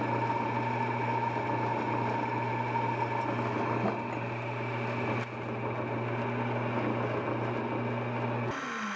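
Bandsaw running and cutting slowly through a metal block, with a steady motor hum and a higher whine over the rasp of a fine-tooth blade. The sound drops a little and changes character about two-thirds of the way through.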